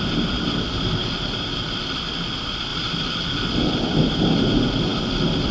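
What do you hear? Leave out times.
Thunder rumbling from a lightning storm.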